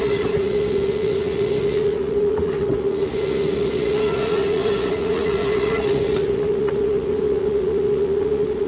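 Table saw running with a steady high whine while a plywood panel is fed through the blade and ripped.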